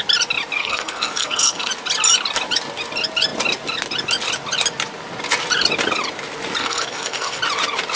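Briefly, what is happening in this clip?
Folding camping cot being collapsed and packed.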